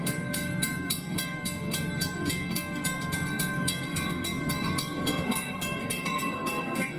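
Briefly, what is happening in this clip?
Railroad grade-crossing bells ringing steadily with evenly repeated strikes.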